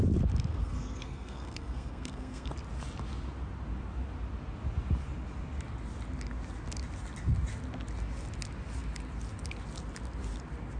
dog licking a person
lick, dog, pet, animal